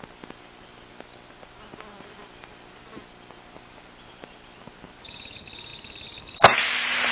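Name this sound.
gunshot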